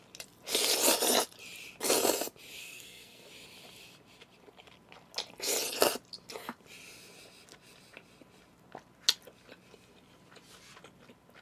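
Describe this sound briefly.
Close-miked eating of jajangmyeon and crispy fried sweet-and-sour pork: a few loud slurps of noodles.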